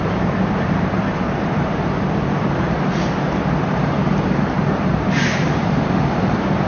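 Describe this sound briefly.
Steady low rumble of the passing bulk freighter Paul R. Tregurtha's engines.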